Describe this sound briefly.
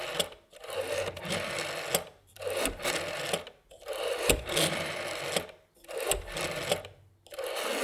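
Rotary telephone dial being turned and released again and again, digit after digit.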